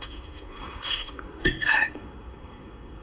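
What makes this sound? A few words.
cutlery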